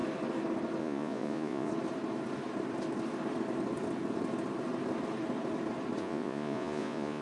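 SLJ900/32 bridge-erecting machine's engine running steadily, an even hum with a couple of steady tones.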